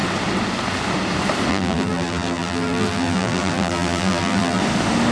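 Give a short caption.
Mercedes Sprinter van's engine humming as it drives through deep floodwater, under a constant rush and splash of water churned by its wheels.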